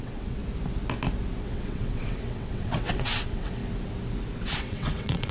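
Microsoft Bluetooth mouse clicking a few times, one click a quick press-and-release pair, with a couple of brief rustles in between, over a faint steady hum.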